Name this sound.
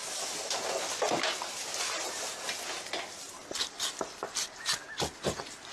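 butchering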